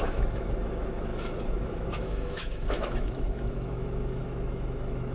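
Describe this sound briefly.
SAME Silver tractor engine running steadily, heard from inside the cab.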